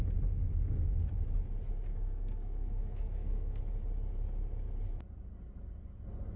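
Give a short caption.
Steady low rumble of a car driving, heard from inside the cabin.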